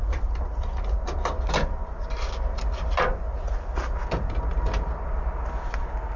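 Irregular light clicks and knocks, with two short squeaks, from hands working plastic and metal parts at the front end of a square-body Chevy pickup, over a steady low rumble.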